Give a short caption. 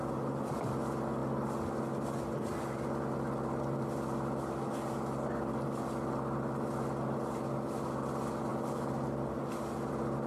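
Boat engine idling steadily while moored, with a brief knock or two early on.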